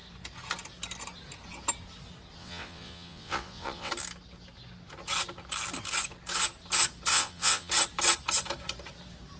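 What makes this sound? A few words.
ratchet wrench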